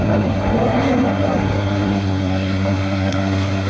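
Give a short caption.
Diesel engine of a Caterpillar excavator running with a steady low drone, with rock clattering and scraping as its bucket works through riprap.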